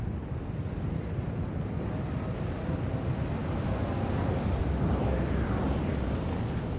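Burning oil well blowout fire, its jet of flame burning steadily with a deep rushing noise that grows a little louder.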